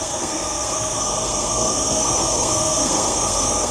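Steady, even hiss of the recording's background noise, with no distinct sound over it.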